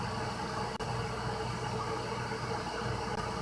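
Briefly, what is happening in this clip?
Glass electric kettle heating water: a steady rushing hiss with a low hum, the water not yet at the boil.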